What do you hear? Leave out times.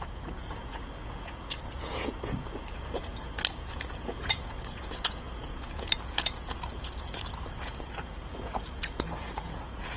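Close-miked eating sounds: chewing and mouth noises from rice mixed with red-braised pork sauce, with many short sharp clicks of chopsticks on a porcelain bowl.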